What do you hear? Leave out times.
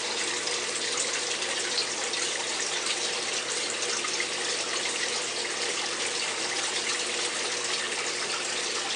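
Steady rush of moving water in a turtle tank, with many tiny crackles in it and a faint steady hum underneath.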